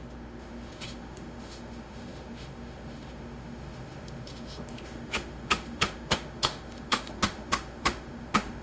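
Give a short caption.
Chef's knife chopping a habanero pepper on a cutting board.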